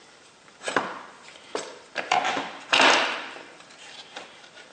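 Metal parts of a dirt bike's rear wheel assembly knocking and clanking as they are handled while the wheel is refitted: four knocks with short ringing, the loudest about three seconds in.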